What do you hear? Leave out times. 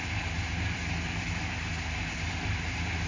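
Heavy machinery running steadily: an even, low engine drone with a hiss above it.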